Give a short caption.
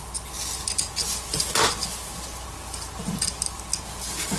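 Scattered small clicks and taps of fingers handling a smartphone's main board and flex cable inside its frame as the charger-port cable connector is pressed onto the board.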